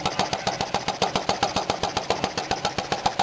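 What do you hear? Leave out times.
Paradox flame licker gas engine running on illuminating gas, with a quick, even beat of strokes.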